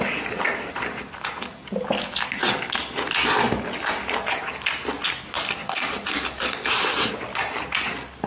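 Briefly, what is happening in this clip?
Wooden chopsticks clicking and scraping against a ceramic rice bowl as rice is shovelled in, mixed with close-up wet eating noises. The sounds come in irregular short bursts.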